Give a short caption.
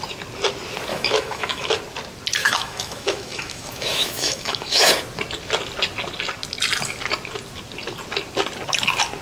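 Close-miked eating: irregular chewing and crunching of food, with scattered sharp clicks as chopsticks pick at the dishes.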